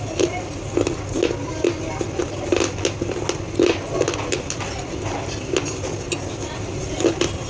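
Close-miked chewing of a crunchy snack: irregular sharp crunches, about one to two a second, over a steady low hum, with a brief hiss near the end.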